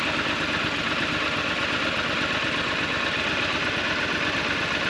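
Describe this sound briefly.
Triumph Scrambler 1200 XC's parallel-twin engine idling steadily, with no revving.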